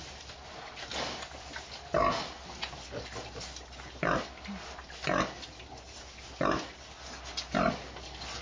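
A nursing sow grunting in short, regular grunts about once a second, her piglets at her teats.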